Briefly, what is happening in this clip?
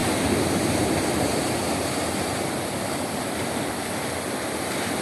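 Sea surf breaking and washing over a rocky shore.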